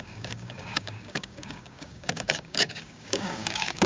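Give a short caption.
Hands and tools working on plastic trim and ducting under a car's dashboard: irregular clicking, rattling and scraping.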